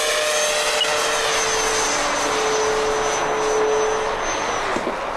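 Electric motor and propeller whine of an E-flite Air Tractor 1.5 m RC plane passing low and climbing away, loudest at first and fading. A single sharp click about half a second in.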